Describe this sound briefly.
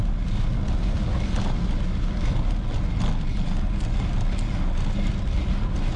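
Wind rumbling on the camera microphone while riding a bicycle.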